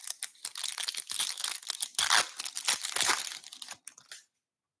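Foil wrapper of a 2023 Bowman Baseball hobby pack being torn open and crinkled, a dense crackling that stops about four and a half seconds in.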